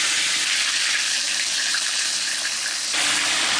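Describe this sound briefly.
Minced meat hitting hot oil in a large cast-iron kazan.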